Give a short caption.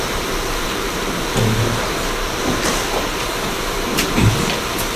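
Meeting-room background noise.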